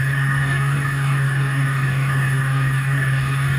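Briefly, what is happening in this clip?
1974 Rupp Nitro 340 snowmobile's two-stroke engine running steadily under way, heard from on board.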